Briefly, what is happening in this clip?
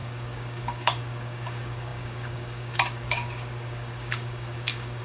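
Metal spoon clinking against a ceramic bowl while eating Jolly Pong puffed-wheat cereal with milk: about ten small, irregular clicks and taps over a low steady hum.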